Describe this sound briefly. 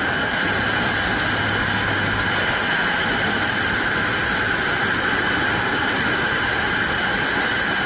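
Motorcycle riding at road speed: a steady rush of wind and road noise over the engine, with a constant high-pitched whine on top. The low engine note steps to a new pitch a few times.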